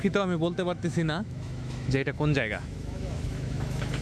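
Street noise: people talking for the first second and a half and again about two seconds in, over a steady low motor hum.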